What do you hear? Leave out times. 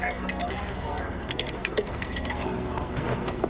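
Indistinct voices of people talking nearby. Among them are scattered sharp knocks and clinks from a knife cutting sourdough rye bread on a wooden board and a spoon stirring in a glass jar.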